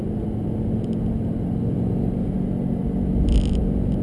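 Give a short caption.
Porsche 968's 3.0-litre four-cylinder engine heard from inside the cabin.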